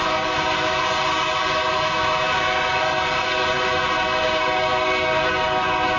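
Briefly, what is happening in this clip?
Santa Fe locomotive 2742's multi-chime air horn sounding four blasts.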